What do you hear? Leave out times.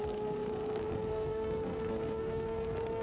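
Honda CBR600RR inline-four with a Two Brothers aftermarket exhaust, running at speed with a strong, steady engine note.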